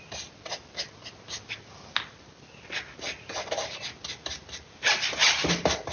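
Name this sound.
paintbrush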